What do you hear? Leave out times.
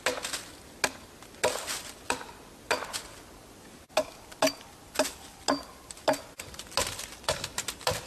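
A small 600 g Urnieta forest axe chopping and hewing a split slab of wood on a stump: sharp, separate blows that start sparse.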